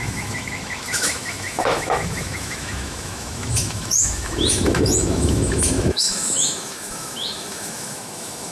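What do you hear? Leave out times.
Forest birds trilling and chirping, with sharp knocks of wood on wood.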